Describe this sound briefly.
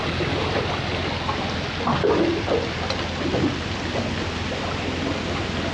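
Steady rush of wind and water noise from the aluminium boat under way on the lake, with a low steady hum underneath and a few irregular splashes or knocks against the hull.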